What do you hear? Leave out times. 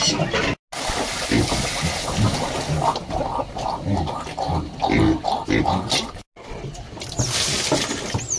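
Pigs eating feed at a trough, chewing and munching in a run of quick, irregular crunches.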